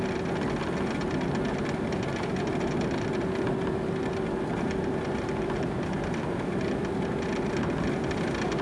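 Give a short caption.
Running noise of a JR East Jōetsu Line electric train heard from inside the passenger car: a steady rumble of wheels on rails, with a faint steady hum underneath and occasional small clicks from the rail joints.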